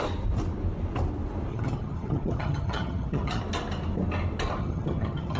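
Rail toboggan cart running along its metal track: a steady low rumble with irregular sharp clacks and knocks, a few each second.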